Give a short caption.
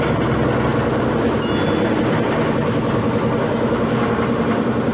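Motor scooter engine idling steadily.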